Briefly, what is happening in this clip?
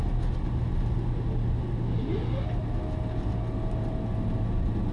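Cabin noise of a Boeing 777-300ER taxiing: a steady low rumble from its GE90 engines at taxi power, with a steady whine on top.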